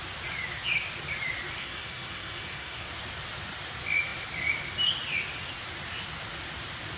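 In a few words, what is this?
bird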